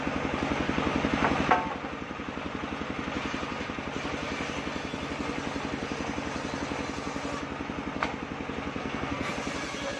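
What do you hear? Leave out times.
Engine-driven circular saw machine running steadily with a fast, even engine pulse.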